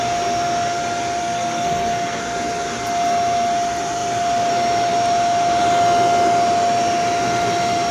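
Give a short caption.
Shark upright vacuum cleaner running steadily while pushed over carpet, a whine holding one steady pitch over the rush of air.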